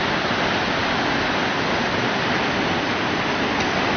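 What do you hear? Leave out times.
Large river waterfall and the white-water rapids below it: a loud, steady rush of falling and churning water.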